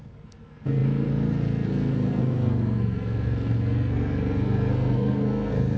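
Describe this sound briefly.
Harley-Davidson Street Glide ST's Milwaukee-Eight 117 V-twin, stage 1 with a D&D 2-into-1 exhaust, running and revved a few times, its pitch rising and falling.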